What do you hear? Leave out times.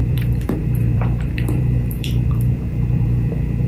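Black sesame pudding being eaten: soft wet mouth sounds and scattered small clicks over a steady low hum of room noise.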